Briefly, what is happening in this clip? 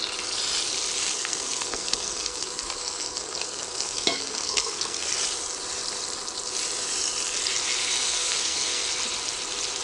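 Pork chops searing in oil and butter in a cast iron skillet: a steady, loud sizzle that swells and eases several times, with a few light clicks of tongs as the chops are turned.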